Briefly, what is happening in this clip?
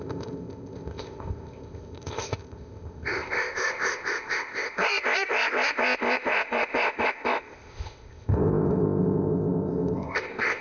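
A wooden duck call blown by a hunter in long runs of rapid quacking notes.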